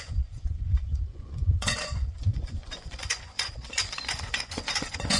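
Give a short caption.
Metal tent-frame tubes and wooden poles knocking and clinking as the frame is fitted together.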